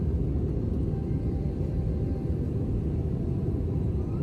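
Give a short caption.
Airliner cabin noise in flight: the steady low roar of the jet engines and airflow, heard from inside the cabin at a window seat.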